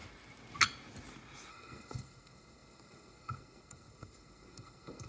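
Small handling noises around a brass lock-parts tray: one sharp metallic clink with a brief ring about a second in, then a few faint light ticks and taps.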